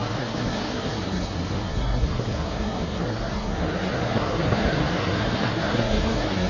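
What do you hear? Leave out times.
Ocean surf breaking and washing in: a steady rush of water that swells in several surges.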